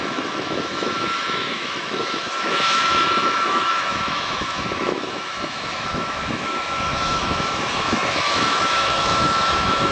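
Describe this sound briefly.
Airbus A321neo's Pratt & Whitney PW1100G geared turbofans running at taxi power: a steady high whine over a rushing rumble.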